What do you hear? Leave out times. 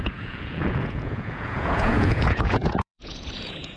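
Breaking-wave whitewater rushing and splashing over a camera at the water's surface.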